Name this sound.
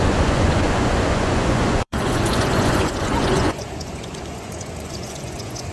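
river, frying oil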